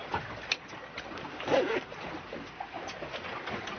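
Twin Suzuki outboard motors running quietly as the boat moves slowly, with a few sharp knocks and a short voice-like sound a little under two seconds in.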